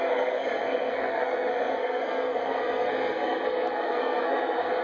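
Lionel O-scale model train running on the layout's track, a steady rolling rumble with motor whir.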